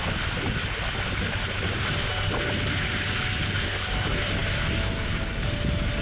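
Steady wind rushing over the microphone of a camera carried by a skier going downhill, with the skis hissing over packed, groomed snow.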